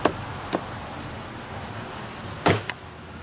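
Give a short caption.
Thick-stock Schrade Bolo machete chopping into a standing tree trunk: a few light taps.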